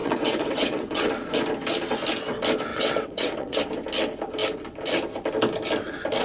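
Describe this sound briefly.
Socket ratchet wrench clicking in quick, steady runs as door hinge bolts are turned in and tightened.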